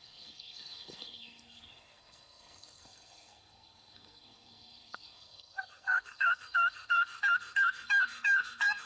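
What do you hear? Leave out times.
Turkey yelping.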